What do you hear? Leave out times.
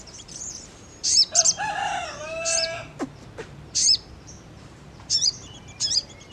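Male olive-backed sunbird singing: high, sharp chirps and short trills.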